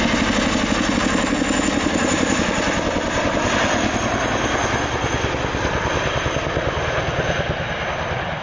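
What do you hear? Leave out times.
Boeing CH-47 Chinook tandem-rotor helicopter flying low overhead: a fast, steady rotor thump under a turbine whine.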